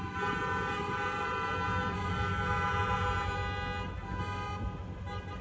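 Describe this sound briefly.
Car horns honking, several at once, in long held blasts and runs of short beeps, over the steady low rumble of running car engines.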